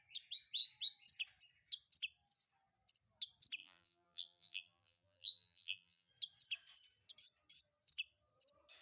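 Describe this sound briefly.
Male purple-throated sunbird (kolibri ninja) singing.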